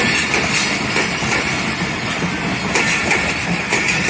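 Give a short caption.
A Pakistan Railways express train passing close by.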